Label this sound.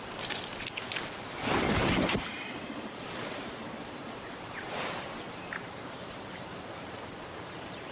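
outdoor ambience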